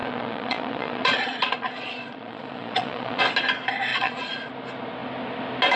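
A utensil clinking and scraping against a stainless steel pot as half-cooked carrot and potato pieces are scooped out of the hot oil, in several short clusters of clinks over a steady low hum.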